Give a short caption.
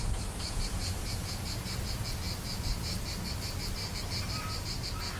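Insects chirping in a steady, even rhythm.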